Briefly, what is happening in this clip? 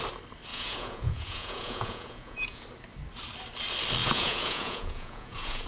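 Losi Micro Blade 1:24-scale RC rock crawler's small electric motor and geared drivetrain running in short, irregular bursts of throttle as it crawls over rocks.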